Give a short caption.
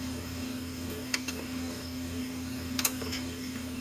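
A few light metallic clicks of a wrench working nuts on a Carter BBS one-barrel carburetor, over a steady hum from a shop heater.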